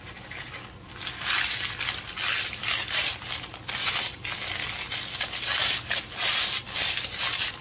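Plastic sleeve of Ritz crackers crinkling and crunching as the crackers are squeezed and crushed by hand inside it, in irregular rustles from about half a second in until near the end.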